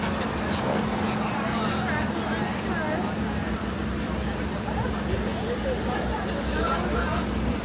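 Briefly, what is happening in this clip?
Busy street ambience: road traffic running past with passers-by talking.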